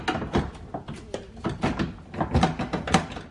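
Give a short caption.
Irregular clicks and knocks of a power window regulator assembly and its motor being worked into place against the metal inner door panel of a Cadillac STS, plastic and metal parts bumping and catching.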